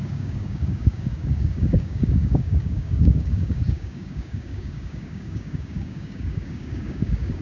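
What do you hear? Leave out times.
Outdoor wind rumbling on the microphone.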